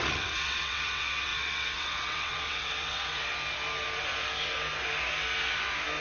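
Electric hand (stick) blender running steadily with its blade down in a steel pot.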